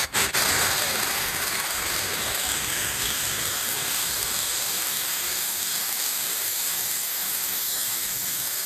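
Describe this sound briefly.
Compressed-air line or blow gun spraying a steady hissing jet that is spitting water, because the shop's air compressor tanks have not been drained.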